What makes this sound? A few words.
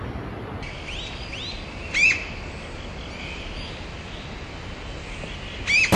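bird and stream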